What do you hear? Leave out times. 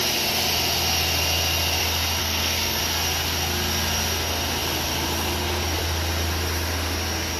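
A heavy engine running steadily.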